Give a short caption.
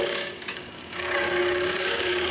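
Pégas 21-inch scroll saw running, its reciprocating blade cutting small pieces off a thin wooden board.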